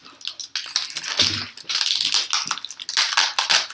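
Plastic packaging wrap on kinetic foam containers crinkling and crackling as it is handled and picked at to get it open, in rapid irregular crackles that grow much busier about half a second in.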